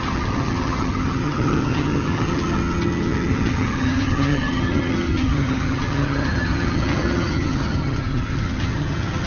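KTM RC 390's single-cylinder engine accelerating hard through the gears: its note rises, drops sharply at an upshift about five seconds in, then climbs again and falls near the end, over steady wind rumble on the microphone.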